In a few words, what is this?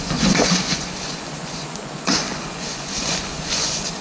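axe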